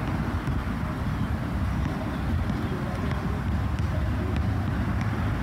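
Basketball being dribbled on an outdoor court: faint, regular bounces about one and a half a second, over a steady low rumble.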